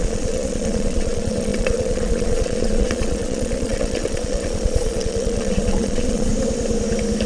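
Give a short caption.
Underwater harbour sound picked up by the camera.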